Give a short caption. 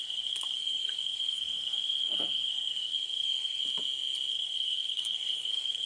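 Crickets trilling steadily in one high, unbroken tone, with a few light clicks of a spoon and fork against a plate.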